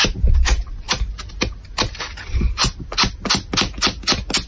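Sanding block rubbed in short strokes along the edge of a paper-covered greyboard piece, trueing the edge. The strokes come about two or three a second at first and speed up to about five a second in the second half.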